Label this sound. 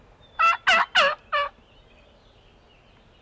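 turkey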